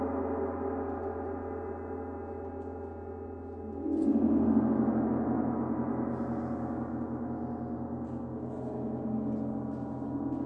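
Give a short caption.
Several tam-tams ringing together, struck with soft mallets, a dense cluster of sustained overtones.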